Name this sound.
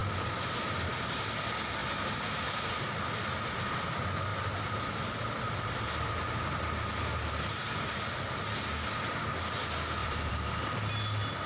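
truck engine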